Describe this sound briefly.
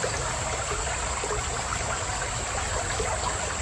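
Shallow creek water trickling and babbling steadily over rocks and stones, with a steady high-pitched drone underneath.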